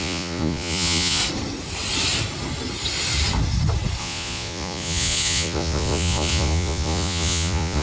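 Peckett 0-4-0ST saddle-tank steam locomotive working slowly under load, its exhaust giving a few widely spaced hissing chuffs over a low rumble from the moving train.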